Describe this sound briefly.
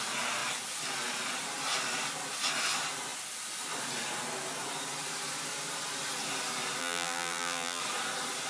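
Vacuum cleaner running with its nozzle drawn over a basset hound's coat: a steady, airy hiss over a motor hum.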